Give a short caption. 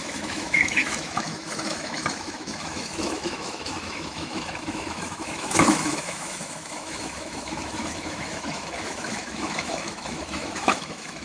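Water running through a pump-fed gold cube hopper and trickling over the gold cubes into their plastic tray, with a creek running alongside.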